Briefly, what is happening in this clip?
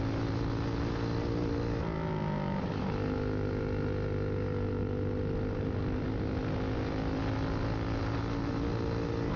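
Clone-class dirt kart's single-cylinder engine, heard from on board, running at high revs through hot laps.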